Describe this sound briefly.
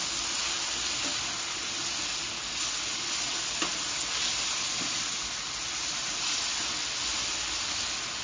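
Diced marinated chicken sizzling steadily in oil in a skillet, stirred and turned with a slotted spatula that taps and scrapes lightly against the pan.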